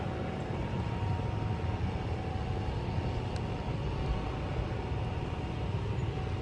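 Twin-engine narrow-body jet airliner's engines idling at a distance as it holds on the runway before takeoff: a steady low rumble with a faint, even whine over it.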